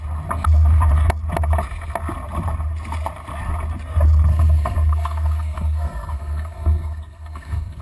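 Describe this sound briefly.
Wind buffeting the microphone in gusts, over water washing along the hull of a Lightning sailing dinghy under sail, with a few sharp knocks from crew and gear.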